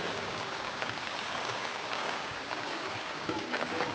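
Steady rain, an even hiss with a few faint taps scattered through it.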